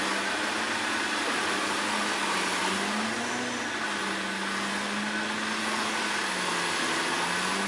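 Off-road 4x4 vehicle running steadily during the recovery of a stuck car: a continuous hum that rises slightly in pitch about three and a half seconds in and again near the end.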